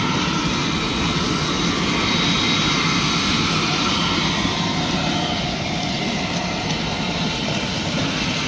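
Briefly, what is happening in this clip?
Robotic floor scrubber-dryer running as it drives across a tiled floor: a steady mechanical drone and whir from its motors, with a faint high whine over it.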